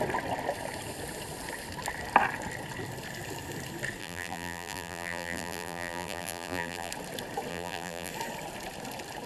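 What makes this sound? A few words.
scuba bubbles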